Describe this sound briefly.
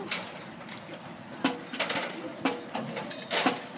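A drum tick keeping marching time for a band moving into position.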